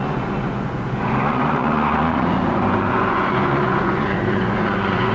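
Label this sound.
wheel loader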